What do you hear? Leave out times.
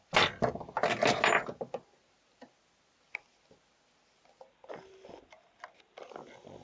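Sharp metal clicks and knocks from a screwdriver and tools handled against an old mortise door lock's steel case.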